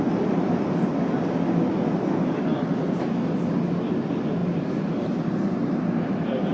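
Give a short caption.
Interior of a rubber-tyred MR-63 metro car.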